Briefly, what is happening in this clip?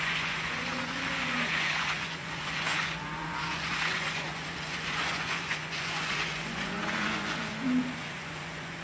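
Fire hose water jet spraying with a steady rushing hiss, with scattered voices calling and a constant low hum underneath.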